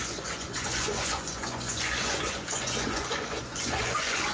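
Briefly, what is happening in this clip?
Tap water running into a kitchen sink while lettuce leaves are rinsed under it and a plastic bowl is washed.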